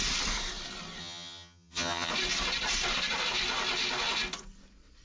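Carbureted motorhome engine, primed with fuel poured into the carburetor bowls, being cranked to start in two tries of about two seconds each, with a short pause between them.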